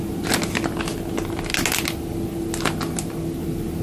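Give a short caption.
Filled plastic piping bags crinkling as they are handled: scattered soft crackles.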